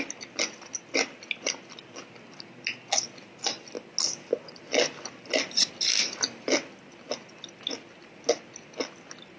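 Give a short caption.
Close-up chewing of a mouthful of food.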